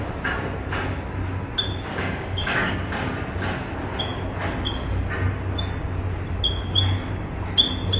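Dry-erase marker writing on a whiteboard: soft scratching strokes, then about a dozen short, high squeaks of the felt tip from about one and a half seconds in.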